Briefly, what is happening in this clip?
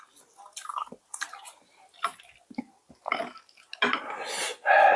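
Close-up eating of jjageuli stew: chewing and slurping broth.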